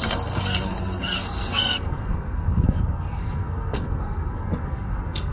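Gulls calling, a string of short rising-and-falling cries, until about one and a half seconds in; after that a low rumble with a few sharp clicks.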